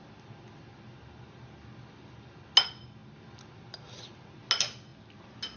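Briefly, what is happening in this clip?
Metal kitchenware clinking.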